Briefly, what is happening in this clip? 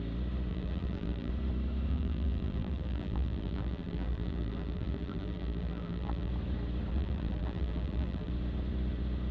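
Suzuki GSX-R750 SRAD sport bike's inline-four engine running steadily at low speed while riding a gravel road, with a few sharp clicks.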